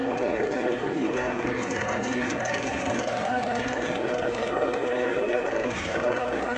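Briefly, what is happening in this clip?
Freight locomotive's air horn held down in a steady multi-note chord over the rumble of the passing train.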